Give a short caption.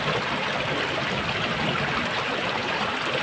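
Small shallow stream running over rocks, a steady even rush of water.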